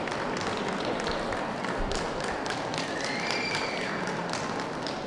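Scattered audience clapping, irregular sharp claps over the steady hum of a large, busy hall.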